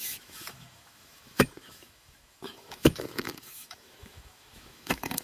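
Heavy axe striking the matted, fibrous root mass of a giant grass clump: three sharp chops about a second and a half apart.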